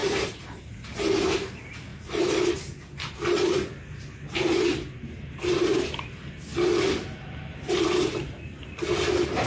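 Cow being milked by hand, milk squirting from the teats into a pail: a regular hiss of streams, about one squirt a second.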